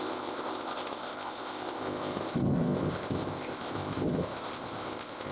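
Heavy rain falling steadily in a thunderstorm. About two and a half seconds in, a sudden clap of thunder breaks out and rumbles on for a couple of seconds.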